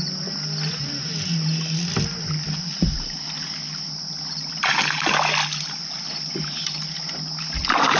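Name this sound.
fish splashing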